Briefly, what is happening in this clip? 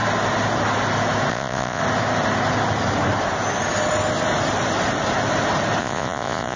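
Vermeer HG8000 grinder's 1,000 hp diesel engine running hard under load while it shreds trees: a loud, steady din of engine and grinding wood.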